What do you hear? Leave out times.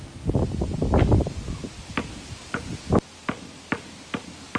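A basketball bouncing again and again on a hard outdoor court as it is dribbled and shot at a hoop: many sharp thuds, sometimes in quick runs, over a rumbling background noise.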